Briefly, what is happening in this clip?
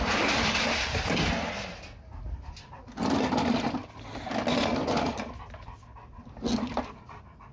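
Long-haired German Shepherd grumbling in long, drawn-out vocal bouts, as if arguing.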